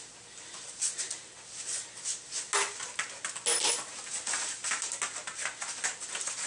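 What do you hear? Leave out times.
A dog moving about, making short, irregular clicks and scuffs, with a few sharper clicks standing out.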